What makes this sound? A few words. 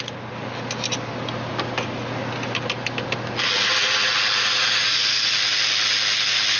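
cordless ratchet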